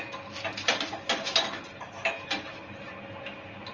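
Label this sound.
mixer jar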